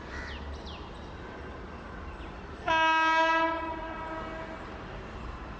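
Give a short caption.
Horn of an approaching Indian Railways WAP7 electric locomotive: three blasts.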